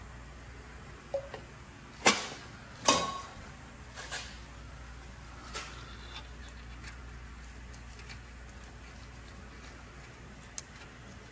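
A few short, sharp clicks and knocks of hand work on the truck's exhaust under a steady low hum, the two loudest about 2 and 3 seconds in and smaller ones scattered through the rest.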